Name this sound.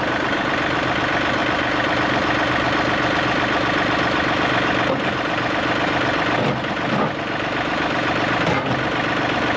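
tractor engine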